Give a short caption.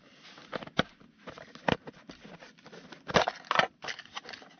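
Hands setting up a small portable gas stove on a wooden board: repeated knocks, scrapes and metal clinks as a gas canister and its hose fitting are handled and a cookpot is set out. The handling grows busier.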